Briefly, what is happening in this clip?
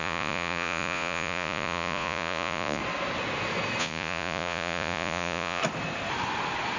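Pickup-truck assembly-line floor noise.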